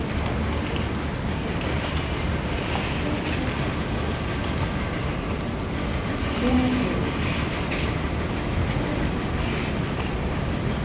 Nan'an, Chongqing, Chiny - Chongqing City Orchestra
Chongqing City Orchestra. River Yangtze, barge, planes, construction site and many many sounds.
Binaural - Olympus LS-100